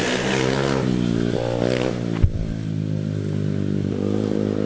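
Mini bike engine running steadily, its pitch rising briefly about two seconds in, with one sharp knock just after.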